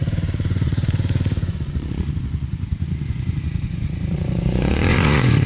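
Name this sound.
dirt bike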